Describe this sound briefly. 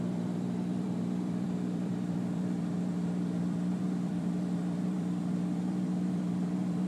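Beechcraft Bonanza's single piston engine and propeller running steadily in cruise, heard inside the cockpit as an even drone.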